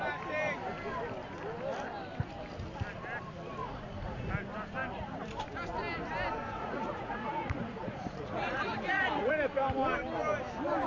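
Voices calling and shouting across a soccer field, unintelligible and overlapping, with a loud call right at the start and another burst of shouting near the end. A single sharp knock stands out about seven seconds in.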